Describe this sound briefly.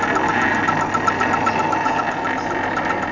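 Cineric Ericson 9.5mm cine projector running with film threaded: the steady whirr of its motor with a fast, even clatter from the film transport.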